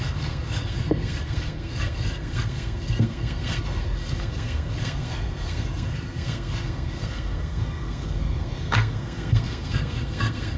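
Wooden rolling pin rolling over a stack of three oiled maida dough rounds on a stone countertop, pressing them together into one thin sheet: a steady low rubbing rumble with a few short sharp knocks.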